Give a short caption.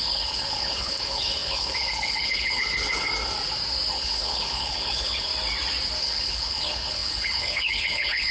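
Bush ambience: a steady high-pitched insect drone, with birds calling now and then in short trills and quick sweeping notes, over a low steady rumble.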